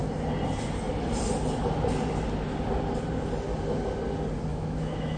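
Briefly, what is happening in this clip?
MRT Purple Line electric metro train running between stations, heard from inside the car: a steady rumble of wheels on the track with a low, even hum.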